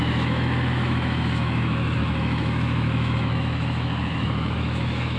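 Farm tractor's diesel engine running steadily at an even speed.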